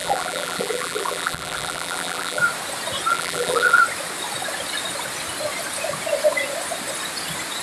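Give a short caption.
Whitewater rapids rushing steadily over rock ledges.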